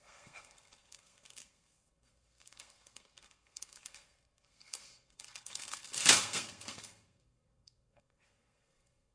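Handling noises of a person moving about: scattered small clicks and rustles, with one louder rustle and thump about six seconds in.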